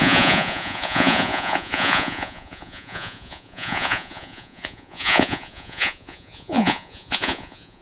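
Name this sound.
tearing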